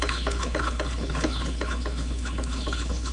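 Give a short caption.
A CO2 regulator's brass inlet nut being screwed by hand onto a CO2 cylinder valve: light metal-on-metal rubbing with small scattered clicks from the threads.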